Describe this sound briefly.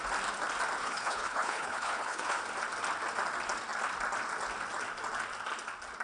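Large lecture-theatre audience applauding.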